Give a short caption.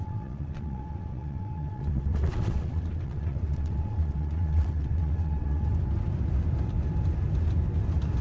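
Airbus A350 cabin noise on the runway: a loud, steady rumble of the engines and the wheels rolling over the runway.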